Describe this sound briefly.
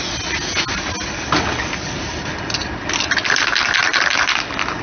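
An aerosol can of matte black spray paint hisses steadily as it sprays.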